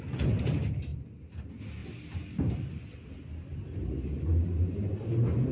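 Metro car's sliding doors closing, shutting with a knock about two and a half seconds in. Then the train's traction motors start up with a low hum and a steadily rising whine as it pulls away.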